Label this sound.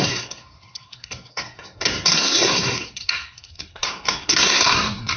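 impact wrench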